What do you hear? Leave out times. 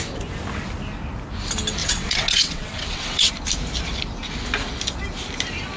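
Hands handling plastic trim pieces and fasteners in a car's front end: scattered sharp clicks and plastic rattles, over a low steady hum.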